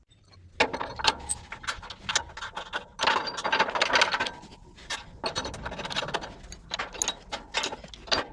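Irregular small metal clicks and scrapes of a nut, washer and bolt being worked by hand on a plow's skid-plate bracket, with a louder burst of clatter near the end.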